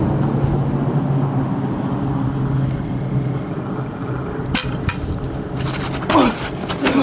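Two sharp smacks of blows landing, about a third of a second apart, followed by short yells falling in pitch from the wrestlers as they grapple.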